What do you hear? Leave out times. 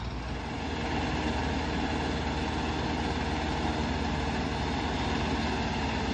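Diesel engines of a Mahindra Arjun Novo 4WD tractor and a Swaraj tractor running hard together, pulling a fully loaded trolley stuck in deep mud.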